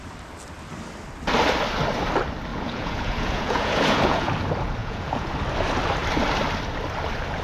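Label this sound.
waves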